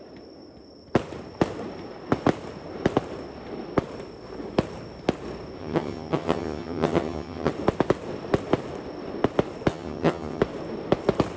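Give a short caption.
Fireworks display.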